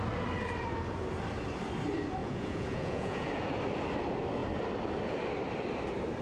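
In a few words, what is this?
freight train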